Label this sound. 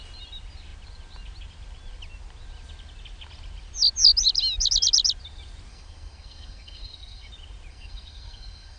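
bird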